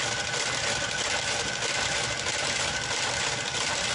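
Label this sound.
knitting machine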